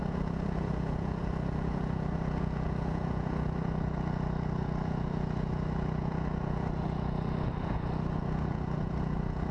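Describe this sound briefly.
Honda CRF450's single-cylinder four-stroke engine running as the bike rides along a road, holding a steady pitch.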